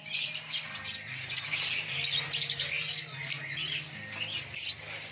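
Caged lovebirds chattering: a dense, unbroken run of short, high, sharp chirps and squawks from many birds at once, over a low steady hum.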